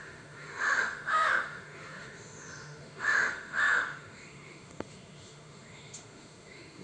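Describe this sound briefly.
Crows cawing.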